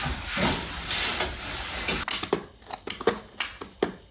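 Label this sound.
water tap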